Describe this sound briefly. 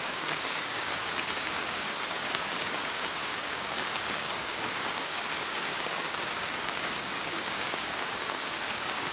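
Steady rain-like hiss with faint scattered patter, unchanging throughout: the masking background of a subliminal affirmations track.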